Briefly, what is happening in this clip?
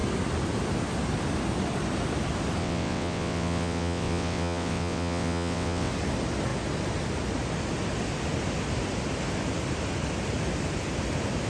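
Waterfall and fast river water rushing over rocks: a steady, even roar of white water with no breaks.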